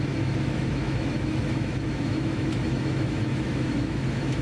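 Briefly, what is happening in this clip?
Steady cabin noise inside a Boeing 787-9 as it taxis. It is an even low hum from the engines and air system, with a few thin steady whines above it and no change throughout.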